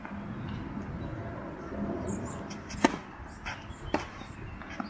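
Tennis serve: a sharp pop of the racket striking the ball about two and a half seconds in, followed by several fainter knocks.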